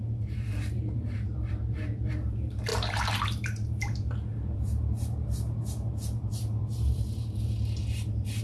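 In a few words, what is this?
safety razor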